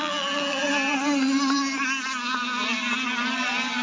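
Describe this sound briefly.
Several radio-controlled racing powerboats running flat out together, their motors making an overlapping high whine that wavers up and down in pitch.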